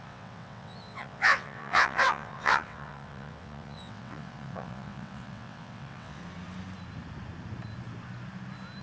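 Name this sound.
dog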